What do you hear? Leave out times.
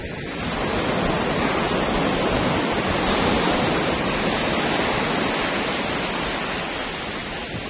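Waves breaking and washing up a beach.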